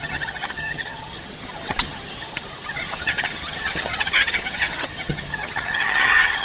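Wild turkey toms gobbling: several rattling gobbles, the loudest one near the end. A single sharp click sounds about two seconds in.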